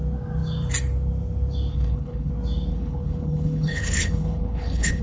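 Glass bulb of a mercury vapour lamp being handled: a sharp clink about half a second in and brief scraping rustles near the end. Under it are short high chirps repeating about once a second and a faint steady hum.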